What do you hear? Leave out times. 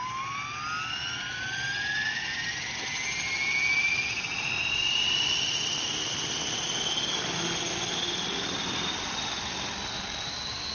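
Electric RC helicopter, a Hobby King 550 converted to 600-size main blades and flybar paddles, spooling up.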